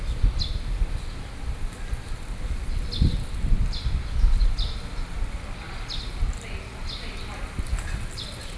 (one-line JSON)
{"title": "協天宮, 頭城鎮大坑里 - In the temple plaza", "date": "2014-07-29 12:48:00", "description": "In the temple plaza, Traffic Sound, Birdsong, Small village, Hot weather", "latitude": "24.86", "longitude": "121.83", "altitude": "7", "timezone": "Asia/Taipei"}